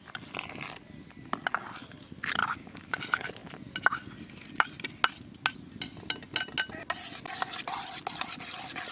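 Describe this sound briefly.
Metal spoon stirring powdered milk into hot water in a stainless steel pot. A few separate clinks and scrapes come first.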